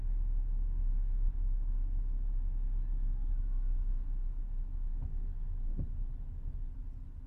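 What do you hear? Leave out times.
A car driving on city streets, heard from inside: a steady low road and engine rumble.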